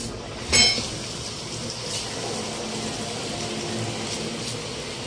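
Chaklis of rice-flour dough deep-frying in hot oil: a steady sizzling hiss, with a sharp, louder burst about a second in as fresh dough goes into the oil.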